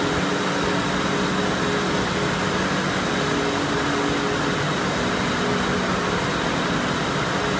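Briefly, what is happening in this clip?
Steady machinery noise of a dairy membrane filtration plant running, its pumps and electric motors giving an even rushing sound with several steady hums layered in.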